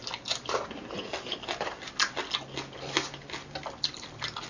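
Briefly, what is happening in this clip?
Close-miked eating of fish by hand: wet chewing and smacking with crisp crunches now and then, as an irregular run of sharp clicks and mouth noises.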